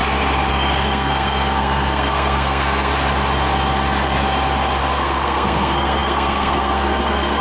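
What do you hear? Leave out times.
Industrial grain-and-flour suction machine running steadily, its floor nozzle sucking up spilled cornmeal from a concrete floor.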